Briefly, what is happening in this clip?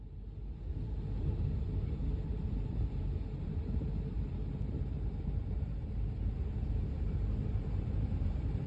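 Steady low rumble of a Rigi rack-railway train running, heard from inside the carriage.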